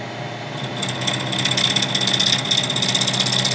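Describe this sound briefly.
Vertical milling machine running steadily while an end mill cuts a bronze crank arm.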